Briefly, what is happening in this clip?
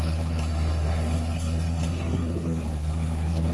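Komatsu D51 bulldozer's diesel engine running steadily under work.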